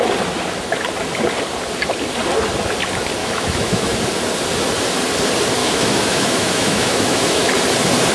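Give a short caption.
Small waterfall pouring into a sea gully, its rushing splash growing steadily louder as a kayak paddles up towards it.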